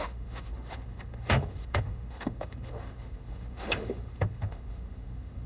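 Cardboard product boxes being opened and cookware packaging handled by hand: rubbing, rustling and several knocks, the loudest about a second in and again past the middle, over a steady low hum.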